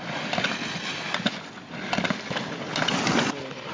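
Skis carving and scraping on hard-packed snow through a run of slalom turns, heard as three swells of scraping hiss with short sharp ticks mixed in.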